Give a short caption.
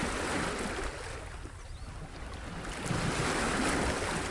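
Ocean surf.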